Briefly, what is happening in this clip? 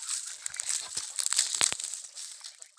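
Young grey domestic geese, goslings, calling at the water's edge, with splashing and scattered sharp clicks.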